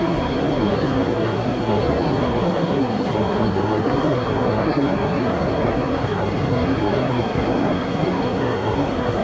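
Steady, even rumbling noise with two faint, constant high whines over it, like heavy machinery running.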